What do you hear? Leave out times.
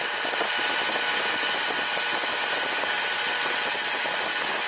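Lodge & Shipley lathe turning a cast iron pulley while a boring bar cuts the inside of the hub, running as a steady high-pitched whine.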